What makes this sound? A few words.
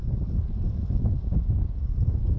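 wind noise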